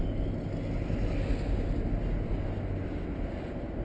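Engine and road noise inside the cab of a truck driving along a street: a steady low hum with no sudden sounds.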